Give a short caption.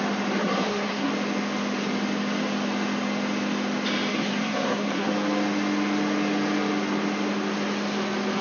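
Small electric injection pump running steadily with a constant hum, pumping grey slurry through its hose.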